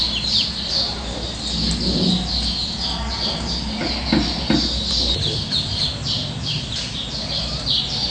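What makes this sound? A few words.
duckling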